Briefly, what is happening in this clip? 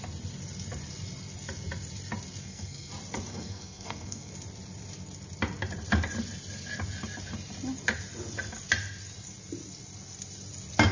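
Butter sizzling as it melts in a frying pan, stirred with a wooden spatula that scrapes and clicks against the pan.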